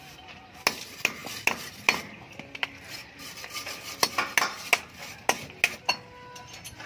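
Steel plastering trowels scraping and slapping wet cement mortar onto a block wall, with irregular sharp clinks of metal on metal, about two a second.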